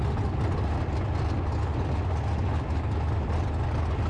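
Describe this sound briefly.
Sprint car's engine running steadily at low revs as the car rolls slowly along at about 15 to 19 mph, a deep, even drone that does not rise or fall.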